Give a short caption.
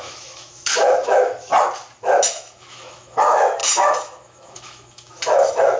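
Pet dogs barking over and over in short, loud bursts while hungry at feeding time.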